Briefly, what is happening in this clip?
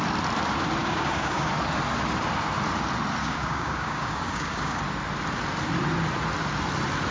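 Road traffic going past: car and motorcycle engines rising and falling in pitch as they pass.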